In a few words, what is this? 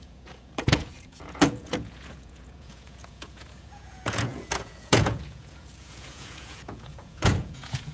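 tractor engine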